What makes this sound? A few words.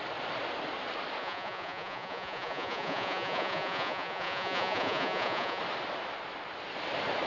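waves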